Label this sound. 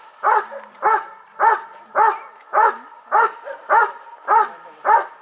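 dog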